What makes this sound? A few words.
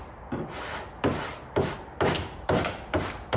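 squeegee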